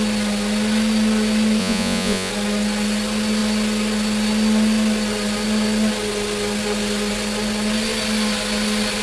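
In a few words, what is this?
electric motor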